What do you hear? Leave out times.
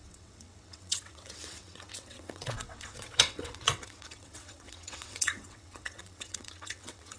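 Close-miked chewing and eating: wet mouth clicks and smacks at irregular intervals, with a few low thumps, over a steady low hum.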